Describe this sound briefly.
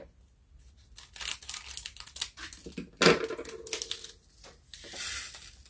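Small plastic bag of acrylic rhinestone drills being handled and opened, with the drills clicking as they are poured into a plastic drill tray.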